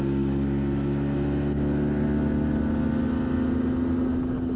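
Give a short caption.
Bass boat's outboard motor throttling up.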